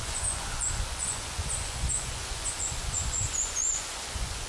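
A small songbird repeating very thin, high-pitched chirps, about two to three a second, over a low rumble.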